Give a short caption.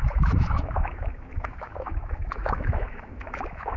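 Bare feet wading through shallow muddy water, a splash and slosh at each step at a steady walking pace.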